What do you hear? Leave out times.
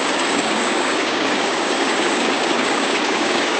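Steady rushing noise like running water, with almost no bass, and a high tone that pulses rapidly on top of it. This is a produced 'resonant' healing sound track, not a live recording.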